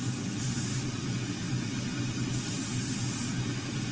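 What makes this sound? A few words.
airbrush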